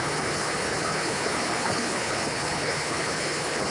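Dump truck's diesel engine held at high revs to drive the hydraulic hoist as the tipper body rises, a loud, steady drone.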